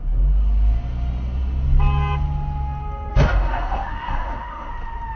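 Car horn blast about two seconds in, then a loud crash impact of a T-bone collision about a second later, with a steady tone holding after it over road and engine rumble.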